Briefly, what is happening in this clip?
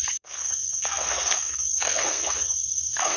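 Legs wading through knee-deep floodwater.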